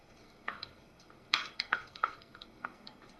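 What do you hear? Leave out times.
Metal spoon stirring a thick wet spice paste in a small glass bowl, clinking and scraping against the glass in scattered strokes.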